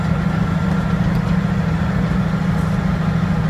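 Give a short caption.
Cat D8T bulldozer's diesel engine heard from inside the cab, a steady loud drone while the blade pushes soil.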